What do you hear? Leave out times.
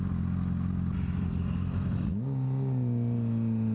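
Sport motorcycle engine idling steadily.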